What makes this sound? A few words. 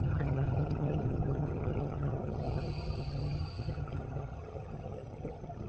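exhaust bubbles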